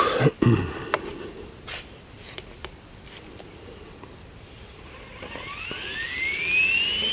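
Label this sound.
RC helicopter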